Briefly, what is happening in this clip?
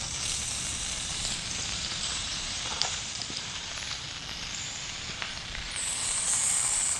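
Bacon, sausage and black pudding sizzling in a hot cast-iron skillet over a wood-burning stick stove, a steady hiss.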